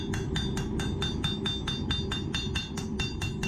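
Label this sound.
hammer on anvil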